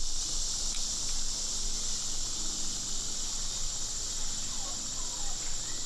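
A steady high-pitched insect chorus, like crickets, over a strong low rumble such as wind on the microphone. A faint click comes about half a second in, and a bird chirps a run of short notes near the end.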